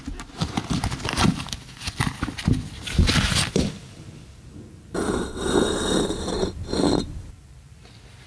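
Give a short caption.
Leather lace-up boots being pulled on and laced: irregular rustling, scraping and clicking of leather and laces.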